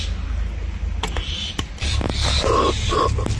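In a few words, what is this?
grinding stone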